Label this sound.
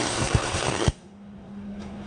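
MIG welder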